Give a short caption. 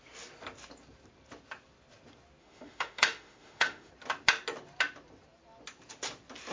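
Scattered metal clicks, taps and knocks as the rusted, seized throttle linkage of an old outboard motor is worked back and forth by hand.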